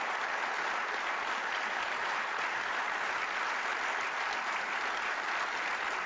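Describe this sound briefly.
Audience applauding steadily, an unbroken wash of clapping.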